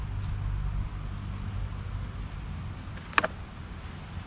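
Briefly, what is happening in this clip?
Distant lawnmower engine running steadily as a low hum, with a few isolated sharp clicks.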